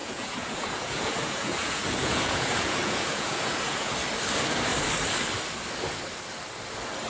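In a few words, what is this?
ocean waves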